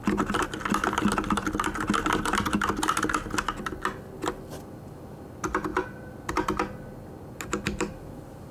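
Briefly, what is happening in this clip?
Typing on a Ducky x Varmilo Miya Pro Sakura mechanical keyboard with Cherry MX Silver linear switches, stock Sakura keycaps and silencing o-rings: keys clacking in a fast, steady stream.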